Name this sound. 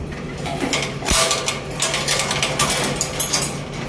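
parrot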